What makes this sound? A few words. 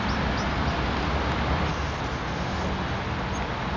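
traffic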